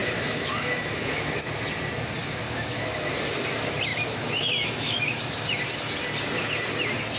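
Outdoor ambience: a steady background hiss with small birds chirping now and then, a cluster of chirps about halfway through.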